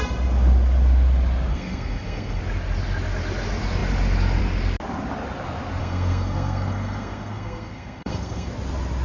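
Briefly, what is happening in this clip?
Cars driving past with their engines running, a steady low rumble that swells and fades.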